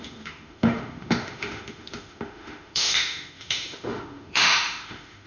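A drink can being opened: a few sharp clicks of the pull tab and two short fizzing hisses about three and four and a half seconds in, the second the louder.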